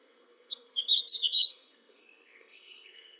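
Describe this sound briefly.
Small songbirds chirping.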